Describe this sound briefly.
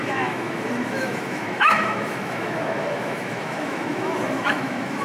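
A dog barking.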